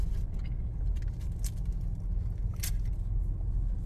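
Steady low rumble of a car's engine and road noise heard from inside the cabin as it moves slowly through traffic, with two sharp clicks about a second and a half and three seconds in.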